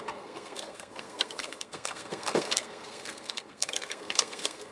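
Scattered light clicks and rustling as small foil and plastic ration sachets are handled and picked out of a cardboard box.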